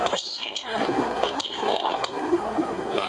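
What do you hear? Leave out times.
Distorted alien voice effect played through a speaker wired into a Halloween mask, rough and broken by short gaps.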